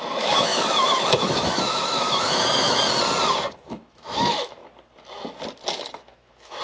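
Axial SCX24 mini RC crawler's small electric motor and geared drivetrain whining under throttle as it climbs. The whine wavers in pitch as the load changes. It comes in bursts: a long one of about three and a half seconds, a few short blips, then another long one starting near the end.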